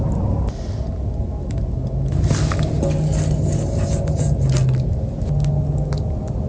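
Wood campfire crackling with scattered sharp pops while burning logs are poked and shifted with a stick. A low hum comes and goes in the middle.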